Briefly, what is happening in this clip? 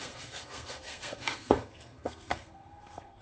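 Wooden rolling pin rolling flour-dusted maida dough thin on a wooden board.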